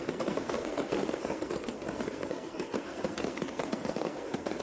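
Fireworks crackling, with many sharp cracks in quick succession over a steady background din.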